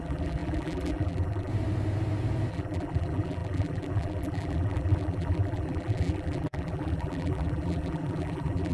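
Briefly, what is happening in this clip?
Kitchen range hood (smoke extractor) fan running with a steady, continuous hum.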